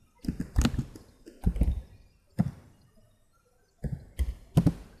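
Computer keyboard being typed on in about four short bursts of clacking keystrokes, each with a dull thud, separated by brief pauses.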